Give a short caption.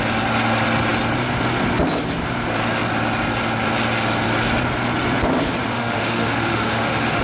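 Truck-mounted guillotine pavement breaker at work, its engine running steadily.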